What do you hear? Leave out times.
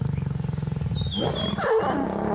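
Lions growling while mating: a low pulsing growl.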